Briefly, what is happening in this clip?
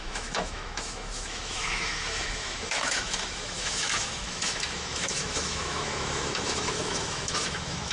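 Scattered clicks and knocks of hands and tools working on the bare metal of a car door's inner panel while wiring in a central-lock actuator.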